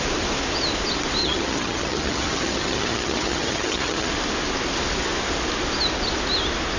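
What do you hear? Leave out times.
Summer forest ambience: a steady rushing wash of background noise through the trees.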